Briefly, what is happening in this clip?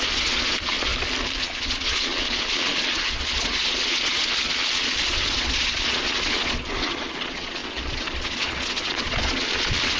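Mountain bike tyres rolling over dry fallen leaves on a dirt singletrack: a steady crackling rustle dotted with small clicks and rattles.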